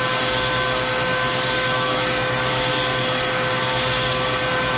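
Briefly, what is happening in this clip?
SYIL X7 CNC mill spindle running at about 7,600 rpm with a 1/4-inch four-flute end mill helically boring a hole on a 2-degree ramp.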